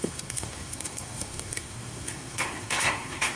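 Light, irregular clicks and taps of a Profitec Pro 500 espresso machine's stainless steel top cover being set in place and handled, with a cluster of louder taps about three seconds in.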